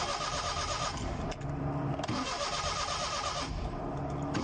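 Suzuki Mehran's three-cylinder petrol engine cranked on the starter three times in bursts without firing. It will not catch because a wire has been pulled from its plug connection to cut the current, as an anti-theft measure.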